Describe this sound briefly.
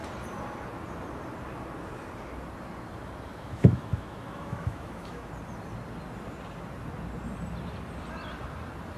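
Crows cawing faintly over a steady low outdoor hum.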